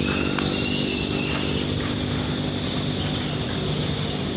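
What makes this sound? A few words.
insects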